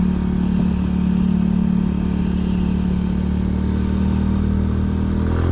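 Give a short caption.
A 2007 Kymco 250cc scooter's single-cylinder four-stroke engine runs steadily while riding at road speed.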